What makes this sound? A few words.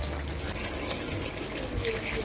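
pouring liquid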